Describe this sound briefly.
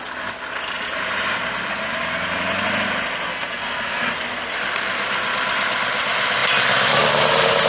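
Scania tractor unit's diesel engine accelerating as it pulls away and drives past close by.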